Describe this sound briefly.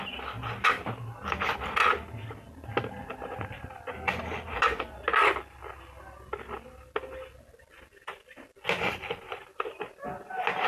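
Small kitchen knife cutting tomatoes into rough chunks on a plastic cutting board: short slicing strokes and taps of the blade on the board, in irregular clusters with brief pauses between.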